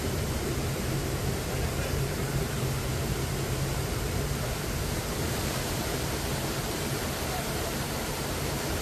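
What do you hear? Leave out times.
A small waterfall pouring over low rock ledges into a pool, a steady rushing of water, with water splashing down onto a bather sitting under the fall.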